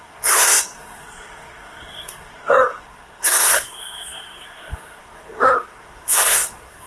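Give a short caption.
A man breathing hard through repetitions of a cable triceps pushdown.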